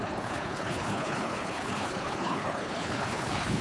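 Atlantic Ocean surf washing onto a sandy beach: a steady hiss of breaking waves.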